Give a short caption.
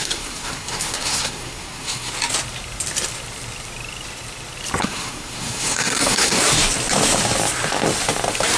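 Handling noise from unpacking by hand.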